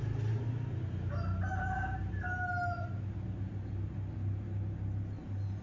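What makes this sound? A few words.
rooster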